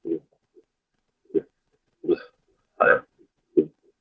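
Five short throaty bursts from a person, a little under a second apart, like hiccups or burps.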